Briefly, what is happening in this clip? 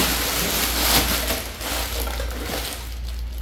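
Plastic air-cushion packaging and plastic-wrapped boxes crinkling and rustling as they are handled, in scattered bursts, over a steady low hum.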